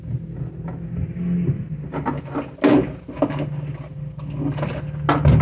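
Cloth rubbing over a hair dryer and the dryer being handled in its wall-mounted holder, with a sharp knock about three seconds in and a quick cluster of knocks near the end as it is set back in the holder.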